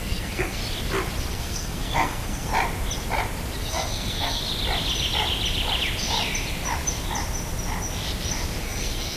Dusk nature sounds Ambisonic Aformat
Ambisonic test recording made with a Sennheiser Ambeo mic into a Sound Devices MixPre 6 II. Mic position was 'endfire'. Not too much action but it gives a good idea of how a quiet ambience sounds in ambisonic. You will need the Sennheiser Ambeo plugin in order to convert this recording into B-format.